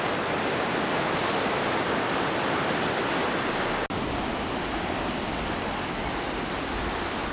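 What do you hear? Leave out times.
Ocean surf breaking and washing on a sandy beach: a steady, even rush of waves.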